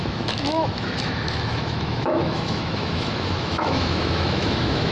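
Plastic packaging of a bag of modelling clay being handled and crinkled, with two short sharp sounds about two and four seconds in, over a steady low hum.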